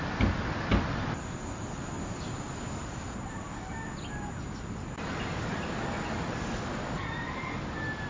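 Outdoor ambience: a steady background hiss with faint bird chirps, after a sharp knock at the very start.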